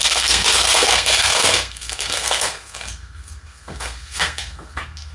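Trading-card booster pack wrapper being torn open and crinkled, a dense crackling for about two seconds, then a few soft rustles and clicks as the cards come out.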